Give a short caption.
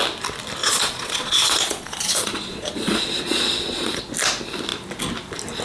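A person chewing a mouthful of crisp chips (fries).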